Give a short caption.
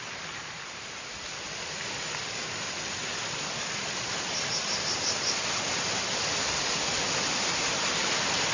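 Small mountain stream rushing over rocks.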